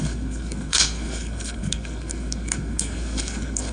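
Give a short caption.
Clear slime packed with round beads being squished and stretched by hand, giving clusters of sharp clicks and crackling pops.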